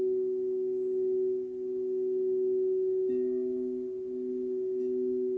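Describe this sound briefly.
Two crystal singing bowls ringing together, a low and a higher steady tone held throughout.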